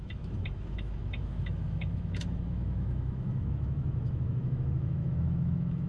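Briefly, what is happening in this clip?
Truck cab on the road: the lorry's engine and road noise rumble low and steadily, swelling and easing with the driving.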